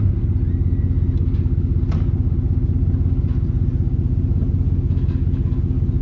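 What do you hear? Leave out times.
An engine running steadily at a constant speed, with a deep, even hum.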